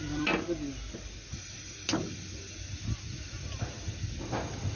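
Two sharp metallic clinks of a spanner working the bolts of a crane gearbox's drive-shaft flange, about a second and a half apart, followed by a few lighter taps, over a steady background hiss.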